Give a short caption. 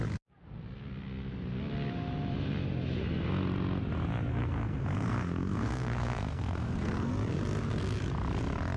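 Racing quad (ATV) engines running hard, their pitch rising and falling with throttle and gear changes, several engines overlapping at once.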